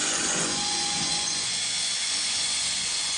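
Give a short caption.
Electric drill running steadily at full speed with a masonry bit deep in a tiled wall, with a steady high whine over the motor: the bit has struck a steel reinforcing bar inside the wall.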